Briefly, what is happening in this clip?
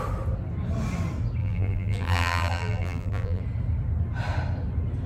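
A woman breathing hard while she recovers during a rest interval between exercises.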